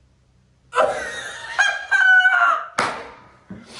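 A person's high, wavering shout or squeal lasting about a second and a half, followed about three seconds in by a single sharp knock.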